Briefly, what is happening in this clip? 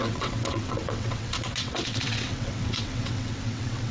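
Hands handling a gas monitor's sheet-metal enclosure and lifting its sensor out: scattered small clicks and knocks of plastic and metal.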